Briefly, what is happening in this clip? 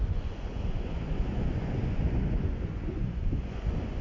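Small surf waves breaking and washing up a sandy beach in a steady wash, with wind buffeting the microphone as a low rumble.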